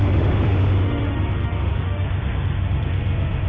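Freight train passing close by: a loud, steady rumble of wheels on rail, with a low drone that fades about half a second in, and the whole sound slowly growing quieter.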